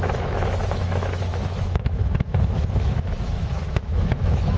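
Aerial fireworks bursting in a dense, continuous series of booms and sharp cracks over a steady low rumble.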